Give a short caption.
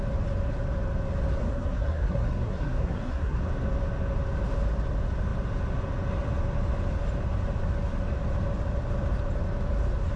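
Volvo semi-truck driving at a steady speed: an even, loud low rumble of engine and road noise with a constant hum over it, unchanging throughout.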